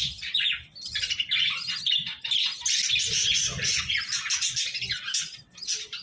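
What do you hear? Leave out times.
Budgerigars chirping and squawking rapidly and almost without a break.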